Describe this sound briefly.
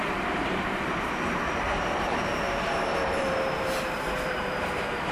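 Keio 1000 series electric train with a Toyo GTO-thyristor VVVF inverter, heard from inside the passenger car while running. Steady wheel and track noise carries the inverter's whining tones, which glide slowly down in pitch, with a few faint rail clicks.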